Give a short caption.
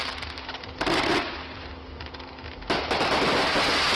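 Fireworks display firing in volleys.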